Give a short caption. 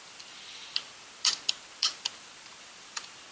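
Typing on a computer keyboard.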